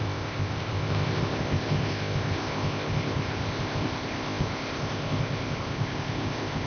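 Computer-room air conditioner running: a steady rush of fan air over an even low hum.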